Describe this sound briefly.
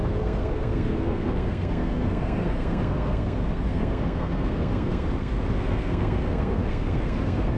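Mazda Miata's four-cylinder engine under acceleration at about 70 to 90 mph, heard from inside the cabin under loud, steady wind and road noise.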